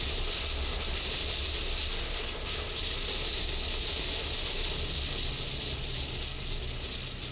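Kawasaki motorcycle engine running at a steady cruise, heard through a helmet camera with wind rushing over the microphone.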